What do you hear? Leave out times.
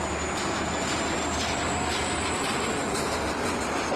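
Freight locomotives passing close.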